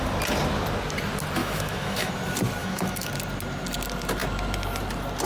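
Car door handling on a Porsche Cayenne: a loud thump about half a second in, a few lighter clicks and knocks, then a latch clunk near the end as a rear passenger door is opened, over a steady low hum.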